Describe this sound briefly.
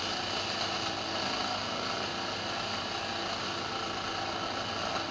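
Lathe running steadily while turning a piece of chalk.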